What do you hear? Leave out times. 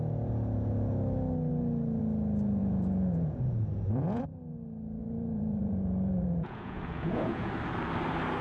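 BMW M3's S65 V8 through a Meisterschaft GT cat-back exhaust.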